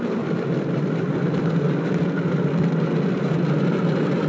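Steady rumble of wheels rolling over an asphalt road, with wind noise on the microphone.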